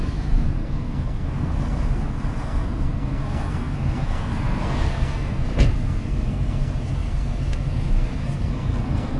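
Car engine and road noise heard from inside the cabin, a steady low rumble. A brief swell of louder noise builds about halfway through, and a single sharp click comes about five and a half seconds in.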